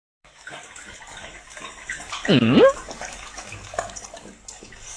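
Water running steadily from a tap into a tub or basin. About two and a half seconds in, a loud cry drops in pitch and rises again.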